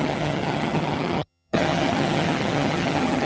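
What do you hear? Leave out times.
Steady rush of ocean surf breaking and washing up a sand beach.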